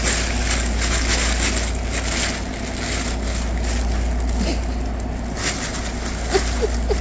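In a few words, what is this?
cat tunnel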